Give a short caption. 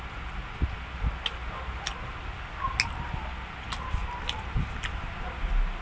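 Close-up mouth sounds of someone eating pizza: scattered small clicks and wet smacks of chewing and biting, over a steady low hum.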